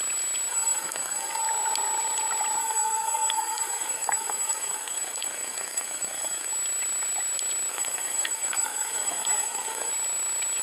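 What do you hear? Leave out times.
Underwater sound picked up by a camera in a waterproof housing.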